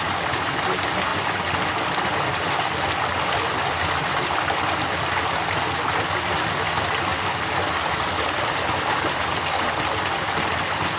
Focus on water, bells at 5, people talking nearby.
Tech Note : Sony PCM-D100 internal microphones, wide position.